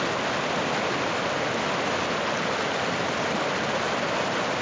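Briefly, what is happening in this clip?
Swift stream swollen by rain, running in whitewater over and between granite boulders: a loud, steady rush of water.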